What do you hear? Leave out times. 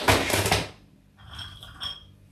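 Light clinks of fingers and walnut pieces against a plate on a kitchen scale, a scattered handful of small taps, some with a brief ring.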